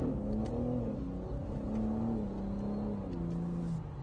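BMW M3 Competition (G80)'s twin-turbo inline-six accelerating hard from a stop, heard from inside the cabin: the engine note climbs, then drops in steps as the car shifts up through the gears. Revs are held below 5,000 rpm because the engine is still being broken in.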